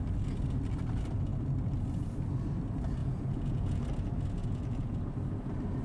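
A car driving along, heard from inside the cabin: a steady low rumble of engine and road noise.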